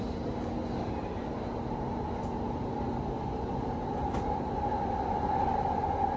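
Doha Metro train running between stations, heard from inside the carriage: a steady rumble with a hum that grows louder near the end.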